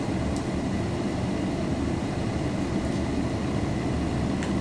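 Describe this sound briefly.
Steady low background hum of the treatment room.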